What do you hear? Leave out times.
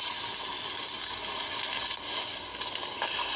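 Steady sizzling hiss of bratwurst sausages cooking on a hot grill.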